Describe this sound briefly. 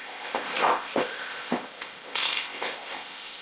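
Small metal parts being handled on a workbench.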